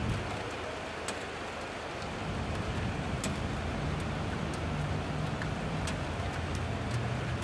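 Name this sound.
rain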